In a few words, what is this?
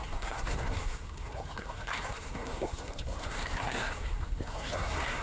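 water splashing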